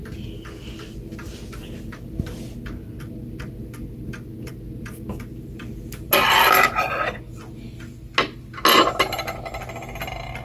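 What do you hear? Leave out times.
Seth Thomas Adamantine mantel clock's wind-up movement ticking steadily.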